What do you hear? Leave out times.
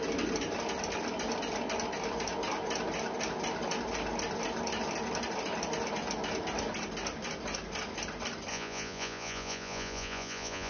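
A clock ticking fast and evenly.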